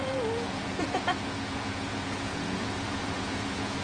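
A person's voice holding a note that dips and stops about half a second in, followed about a second in by a few short squeaky vocal sounds, over a steady low hum and constant outdoor background noise.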